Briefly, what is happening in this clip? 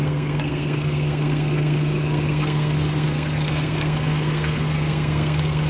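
Scania OmniCity bus engine idling steadily, heard from inside the bus.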